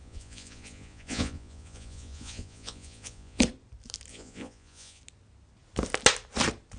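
Fingers pressing and poking an airy, clay-heavy slime in a plastic tub, giving scattered soft pops and crackles, with a quicker run of pops near the end.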